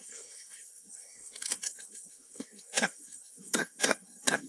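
Steady high-pitched chirring of night insects, with about four sharp knocks or clicks in the second half that are much louder than the insects.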